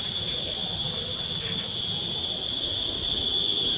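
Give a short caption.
A steady chorus of night insects, crickets trilling without a break on two high pitches, one very high.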